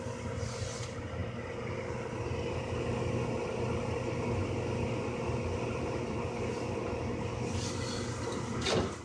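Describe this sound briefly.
Trane XE80 gas furnace running with its draft inducer motor and blower on, a steady low hum.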